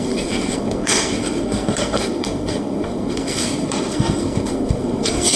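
Handling noise from rigid 3D-printed PLA plastic parts being picked up, turned and set down on a carpeted bench: one sharp click about a second in, a few light knocks after it, and a short rustle near the end.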